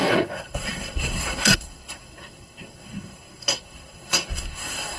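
Spoons and dishes clicking during a quiet meal: scattered sharp clicks and light knocks, the loudest a single sharp click about one and a half seconds in.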